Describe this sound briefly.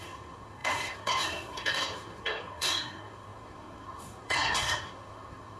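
Metal spoon clinking against ceramic bowls and a plate as food is served out: a string of sharp, ringing clinks.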